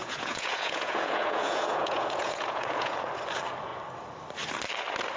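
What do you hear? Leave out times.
Ice hockey shooting drill.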